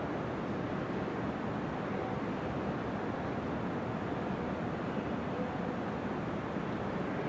MetLife Building, Park Ave, New York, NY, USA - Ground floor lobby of MetLife Building
Sounds from the spacious ground floor lobby of MetLife Building.
Recorded at night, mostly empty, only the security guards are heard.
United States, 5 April 2022, 23:05